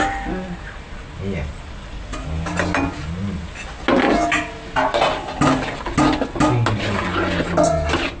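Spatula scraping and knocking against a metal wok as a ground spice paste is stirred and sautéed, with a faint sizzle of frying under it. The clicks and scrapes come irregularly, the loudest knock about four seconds in.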